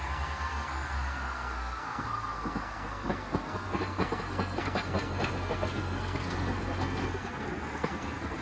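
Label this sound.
diesel train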